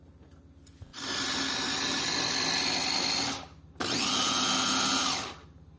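Electric mini chopper blending mango pieces with evaporated and condensed milk into a purée, its motor run in three pulses of a second or two each, the first starting about a second in.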